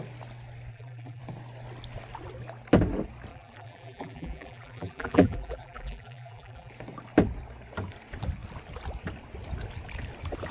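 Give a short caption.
Kayak paddling on a river.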